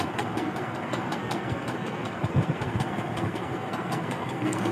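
A machine running steadily, with a low hum and faint, regular ticks about four or five times a second.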